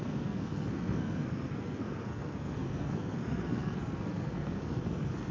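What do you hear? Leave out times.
Steady wind rush on the microphone and motorcycle engine and road noise while riding a KTM adventure motorcycle at a constant speed, a deep, even rumble with no distinct tones.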